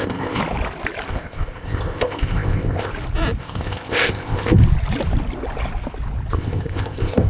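Double-bladed paddle strokes splashing and dripping as a sit-on-top kayak is paddled along, with wind buffeting the microphone. Two louder low thumps stand out, about four and a half seconds in and again near the end.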